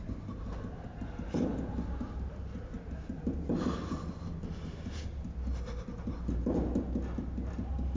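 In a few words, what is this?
breathing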